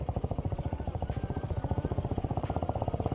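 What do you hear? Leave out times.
A vehicle engine running with a steady, evenly pulsing note, with light clattering and clicks over it.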